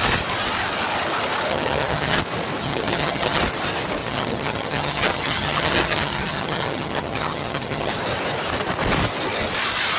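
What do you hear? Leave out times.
Strong, gusty wind buffeting the phone's microphone.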